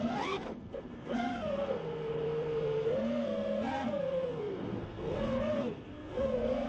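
FPV racing quadcopter's brushless motors and propellers whining, heard from the onboard camera, the pitch swooping up and down with the throttle and dropping off briefly about a second in and again around five to six seconds in.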